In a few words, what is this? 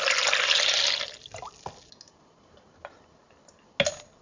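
water tap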